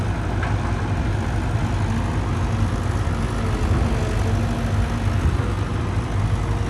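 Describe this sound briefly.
Caterpillar 312 hydraulic excavator's diesel engine running steadily as it digs and swings loads of soil, its pitch shifting up and down with the hydraulic load.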